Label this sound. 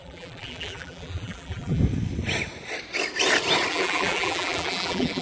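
RC car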